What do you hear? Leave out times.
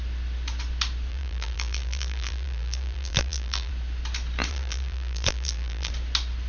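Computer mouse clicking repeatedly as faces are selected one by one.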